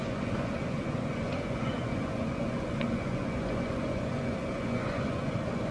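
Steady low background hum and hiss (room tone) with a couple of faint ticks; the cream being poured makes no sound of its own.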